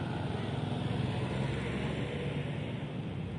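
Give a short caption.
Road traffic passing close by.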